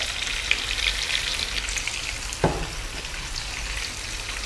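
Sliced red onion and garlic frying in hot olive oil and lamb fat in a pot over medium heat: a steady, finely crackling sizzle. One brief soft knock about two and a half seconds in.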